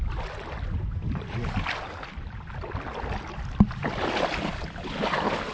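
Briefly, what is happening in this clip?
Legs wading through shallow seawater, making irregular sloshing swishes with each step.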